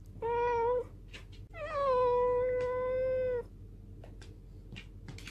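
Black cat meowing to ask for food: one short meow, then a long drawn-out meow held at a steady pitch.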